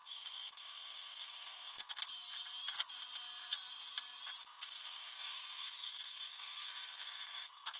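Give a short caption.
Cordless drill spinning a wire wheel against a steel mower part, stripping rust and loose paint: a steady motor whine with hissing scratching on top. It stops and starts again several times as the trigger is released.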